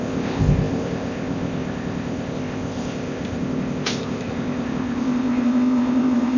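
A steady low hum from a running motor or appliance, growing a little louder near the end, over faint squelching of thick egg batter being stirred with a spoon in a glass bowl. A soft thump comes about half a second in.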